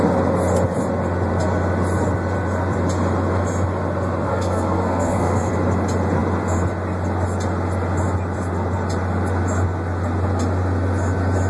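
Steady low drone of car noise heard inside the cabin.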